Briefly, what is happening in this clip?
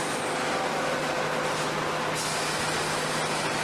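A steady hissing noise over a low hum.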